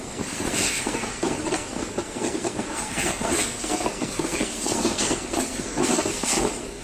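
Water at a rolling boil inside a Midea 0.6 L mini rice cooker (MG-GP06B), bubbling and spluttering under its glass lid as a dense, irregular crackle of small pops.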